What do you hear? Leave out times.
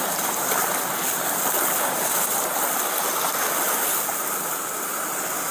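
Flash-flood water rushing across a road.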